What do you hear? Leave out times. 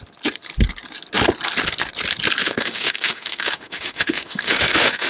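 Clear LDPE plastic bag crinkling and rustling as it is pulled off a NAS unit.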